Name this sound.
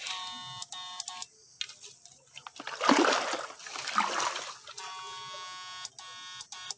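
electrofisher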